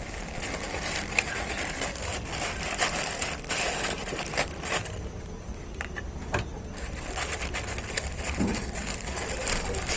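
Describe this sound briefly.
Thin clear plastic bag crinkling and rustling in a hand, in irregular spurts.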